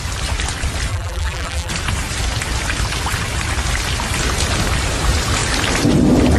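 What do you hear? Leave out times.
Rain falling, a faint hiss with scattered drop ticks that slowly grows louder.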